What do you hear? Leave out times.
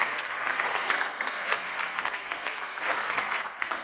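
Audience applauding.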